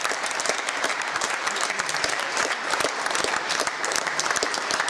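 Audience applauding: dense, steady clapping with no let-up.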